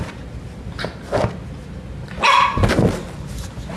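Boxer dog barking: one sharp bark about two and a half seconds in, with a few fainter short sounds around it.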